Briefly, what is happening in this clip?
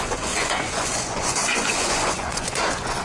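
Rooftop gravel crunching and shifting under a dancer's feet and body as she steps, crouches and lunges.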